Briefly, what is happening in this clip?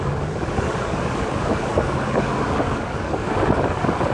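Wind buffeting a phone microphone held out of a moving pickup's window, surging and easing in waves, with road noise and a low engine hum from the truck underneath.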